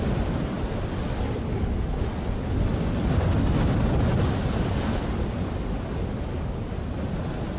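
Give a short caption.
Ocean surf.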